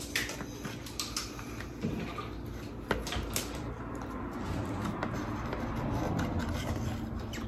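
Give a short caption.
Wooden chopsticks clicking and scraping against a plastic food tray, a handful of separate light clicks while picking up crumbly sushi topping.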